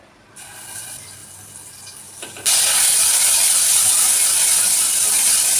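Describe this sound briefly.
Ground spice paste sizzling in hot oil in a small saucepan on a portable gas stove, being sautéed and stirred with a wooden spatula.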